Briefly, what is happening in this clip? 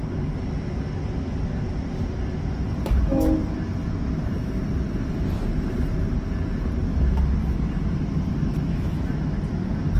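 Sounder commuter train heard from inside a Bombardier bilevel cab car: a steady rolling rumble.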